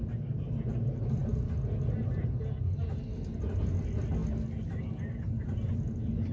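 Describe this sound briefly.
Class 425.95 electric multiple unit running along the track, heard from inside the driver's cab.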